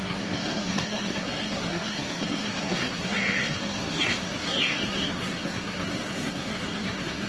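Rural outdoor ambience: a distant engine's steady low hum, with a small bird's short falling chirps at the start and again about four seconds in.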